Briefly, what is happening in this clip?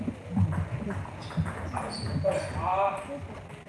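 Table tennis ball clicking against bats and table in rallies, a quick series of sharp pocks, with short louder stretches of voices between points.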